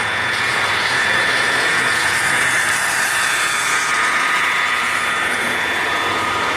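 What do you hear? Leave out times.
Model freight train led by a BNSF diesel locomotive running past on the layout: a steady whirring rumble of motor and wheels on the rails, with a thin steady whine.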